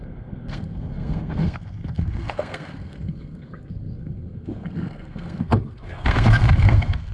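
A hooked threadfin salmon splashing at the surface beside the boat as it is scooped into a landing net, with bursts of splashing and the loudest thrashing near the end as the fish is lifted in the net.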